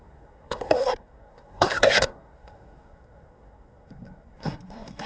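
Two short scraping rubs about a second apart, then, from just past the middle, a cordless drill-driver whirring in short pulses as it drives a screw into a gas boiler's sheet-metal casing.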